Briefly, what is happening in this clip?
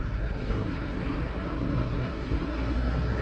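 Honda CRF250L's single-cylinder four-stroke engine running steadily at low speed, heard from a camera on the bike, along with road and wind noise.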